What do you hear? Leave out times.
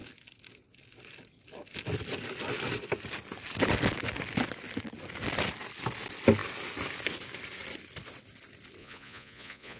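Plastic wrapping and cardboard packaging of a new cabin air filter crinkling and tearing as the filter is unpacked and handled, in irregular bursts of rustling with sharp clicks.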